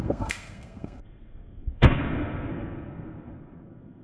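A single sharp bang about halfway through, dying away over about two seconds, after a brief spoken "no" at the start.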